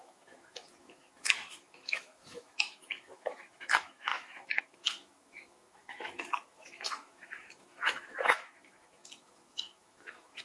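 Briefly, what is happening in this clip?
Close-miked eating of soft chocolate lava cake from a spoon: wet lip smacks, sucking and chewing clicks at irregular intervals.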